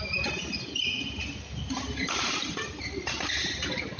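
Badminton rally: rackets striking the shuttlecock in three sharp hits, the loudest in the middle, with shoes squeaking on the court surface during the first second.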